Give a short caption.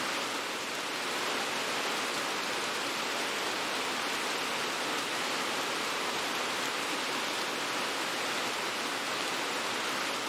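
Heavy, steady rain.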